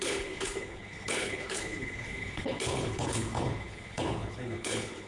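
Repeated sharp clicks and knocks, about ten at irregular intervals, from attempts to light a portable gas stove under a wok, with the burner not yet catching.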